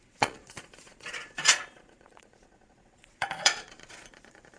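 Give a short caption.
Scattered clinks and knocks of kitchenware being handled, with the clunk of a microwave door being opened.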